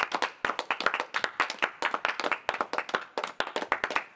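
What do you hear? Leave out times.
A small group of people clapping their hands fast and unevenly, many quick claps overlapping.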